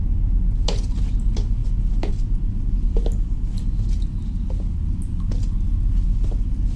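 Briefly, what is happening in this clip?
Muffled low rumble of wind, steady throughout, with a scattering of faint ticks and clicks over it.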